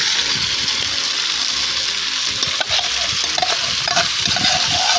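Onion, carrot, mushrooms and minced meat sizzling in a cast-iron kazan as dry buckwheat is poured in. From about three seconds in, a metal spoon scrapes and taps against the enamel bowl, giving sharp clicks and short ringing pings over the steady hiss.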